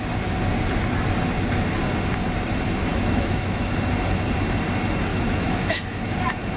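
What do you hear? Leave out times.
Steady jet-airliner cabin rumble heard from a window seat over the wing of a Boeing 767 rolling on the ground after landing: the engines run at low power under a low hum.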